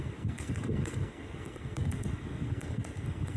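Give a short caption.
Typing on a computer keyboard.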